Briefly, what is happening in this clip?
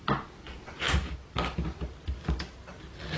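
Chef's knife cutting carrots on a plastic cutting board.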